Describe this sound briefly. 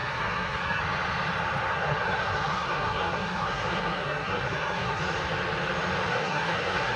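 Beechcraft (Textron) B200GT King Air's twin Pratt & Whitney PT6A turboprop engines running at taxi power.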